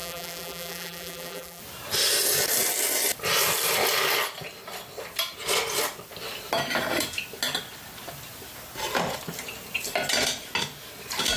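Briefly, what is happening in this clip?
Close-miked eating sounds from a bowl of instant noodle soup: a spoon clinking and scraping against the pan between bites of noodles, with chewing.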